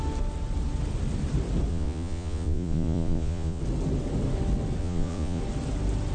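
Steady heavy rain with a low, continuous rumble of thunder.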